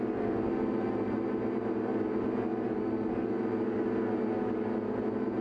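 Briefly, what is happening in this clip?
Quadcopter drone's electric motors and propellers running steadily as it hovers and edges along, heard close up from its onboard camera.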